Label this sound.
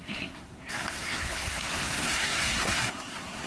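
spring water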